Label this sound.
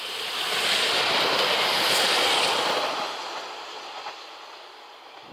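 train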